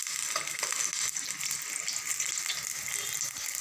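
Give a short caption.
Goat brains frying in oil and a little water in a stainless-steel kadai: a steady sizzle with scattered crackles.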